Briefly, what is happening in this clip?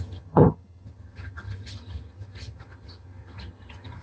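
Tissue paper rustling and light scratching as a small metal nameplate is wiped and worked by hand, with scattered small clicks.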